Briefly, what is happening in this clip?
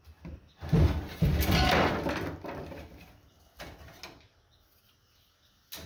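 Copper windings being pulled and scraped out of a burnt armature's iron core by hand.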